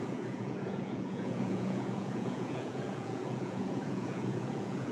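Bombardier R142 subway train standing at the platform, giving off a steady electrical and mechanical hum with a low drone.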